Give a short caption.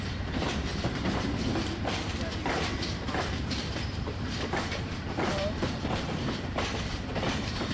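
Amtrak passenger train of stainless-steel Amfleet coaches behind a GE Genesis diesel locomotive rolling past close by.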